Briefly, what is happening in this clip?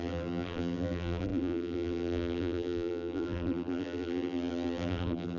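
KTM 300 XC-W two-stroke dirt bike engine being ridden. The revs hold fairly steady with a few brief throttle-offs.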